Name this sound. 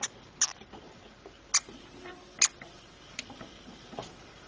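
hamster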